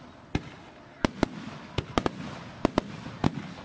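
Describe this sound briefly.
Fireworks display: about a dozen sharp bangs of fireworks bursting at irregular intervals, some in quick pairs and triplets, over a steady hiss.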